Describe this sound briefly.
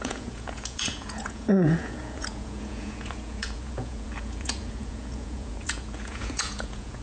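Crab shell being bitten and cracked in the mouth, with wet chewing and sucking between the crunches.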